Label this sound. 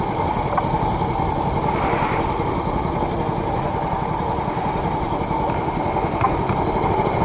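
boat engine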